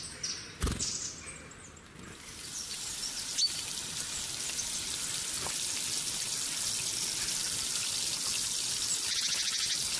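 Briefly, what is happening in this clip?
Birds chirping, with a few sharp knocks.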